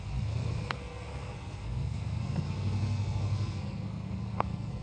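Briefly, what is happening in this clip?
Vehicles driving through floodwater: engines running under a steady rush of spray and wash from the tyres.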